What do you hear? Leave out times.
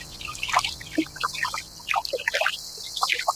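Small waves lapping against a kayak's hull.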